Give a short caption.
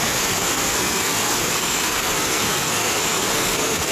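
Waterfall: water pouring over broad stepped rock ledges in a steady, even rush.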